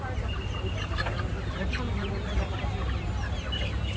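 Caged live chickens clucking, many short calls overlapping throughout.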